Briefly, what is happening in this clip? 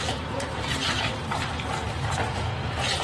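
A metal utensil stirring a thick gram-flour and yogurt batter in a bowl: soft, irregular clicks and scrapes against the bowl, over a low steady hum.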